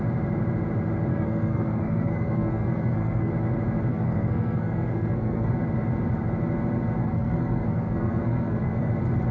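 Worn car wheel bearing howling steadily, heard inside the cabin at highway speed, a loud drone of steady pitch over the engine and tyre noise. It is the howling stage of a failing wheel bearing.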